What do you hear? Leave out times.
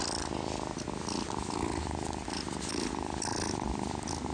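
A kitten purring close up.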